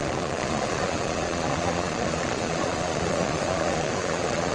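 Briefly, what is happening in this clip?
Small waterfall pouring down a rock face onto boulders close by: a loud, steady rush and splash of falling water.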